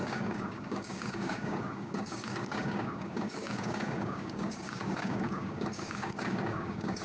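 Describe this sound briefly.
Automatic pants-hanger spring clip bending machine running.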